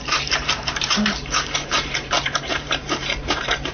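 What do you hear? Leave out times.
Eating sounds: chewing with irregular small clicks and clinks of cutlery on dishes.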